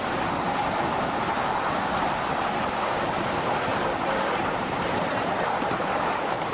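Ride-on miniature steam railway train running along its narrow-gauge track, heard from aboard a passenger car: a steady, even running noise of the wheels on the rails.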